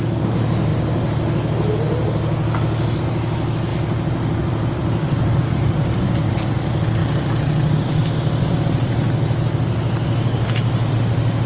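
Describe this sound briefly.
Diesel engine of a Sany SY500H crawler excavator running at a steady idle, a low even hum.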